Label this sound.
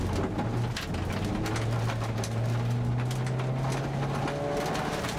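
rally car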